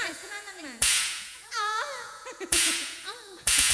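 Sharp, loud percussive cracks, each fading off with a hiss: one about a second in, another near three seconds, then a quick run of several near the end. Between them, women's voices slide up and down in pitch.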